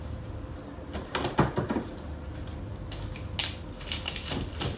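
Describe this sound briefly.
Ginger roots and tubers being picked up, turned over and set back down in a wicker basket, making irregular clacks and rustles.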